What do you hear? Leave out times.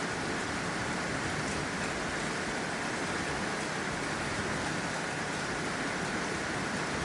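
Heavy rain falling steadily, with a faint steady whine from the standing ET 423 electric multiple unit.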